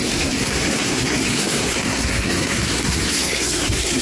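Small waterfall of a little river spilling down a sandstone cliff face and splashing onto rocks: a steady rush of falling water.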